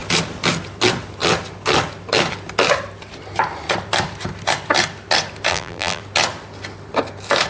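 Knife chopping an onion on a cutting board: a steady run of sharp knocks, about two or three strokes a second.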